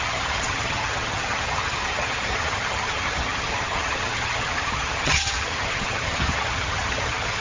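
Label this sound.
air rifle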